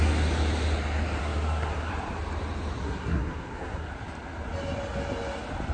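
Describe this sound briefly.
Road traffic at a busy town junction: engines and tyres of passing vehicles.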